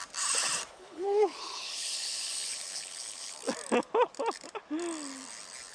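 A fly reel's drag running in spurts as a hooked Atlantic salmon pulls line off against it. Short excited shouts and exclamations come in between, with a quick run of them a little after the middle.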